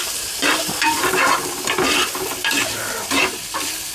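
Spatula stirring and scraping chopped shallots and green chillies sizzling in oil in a clay pot, in a series of strokes. The shallots are nearly browned.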